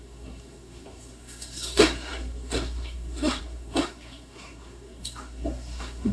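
Close-up chewing of a crisp cracker spread with cream cheese: a run of crunches, the loudest about two seconds in, then more every half second or so, growing fainter.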